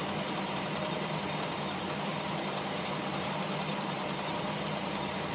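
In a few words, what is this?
boring machine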